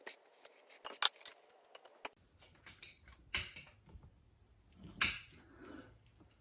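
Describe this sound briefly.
Small metal clicks and short scrapes, scattered and irregular, of a hand tool working a wrist-pin retaining clip into its groove in a motorcycle piston.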